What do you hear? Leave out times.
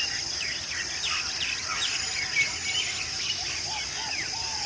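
Outdoor ambience of wild birds calling over a steady high-pitched insect drone.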